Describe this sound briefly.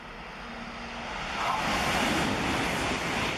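Shinkansen bullet train noise.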